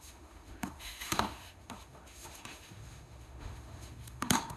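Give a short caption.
Wooden cricket bat striking a thrown ball.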